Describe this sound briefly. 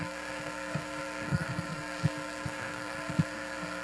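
Steady electrical hum from the church sound system, with scattered soft low thuds and knocks of footsteps and microphone handling as a microphone is passed between speakers.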